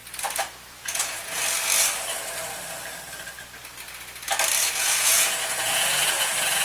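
Solo 712 mofa being pedal-started on its centre stand: a few knocks from the pedals and drive, then its small two-stroke engine catches and runs with a mechanical rattle, getting louder and fuller about four seconds in.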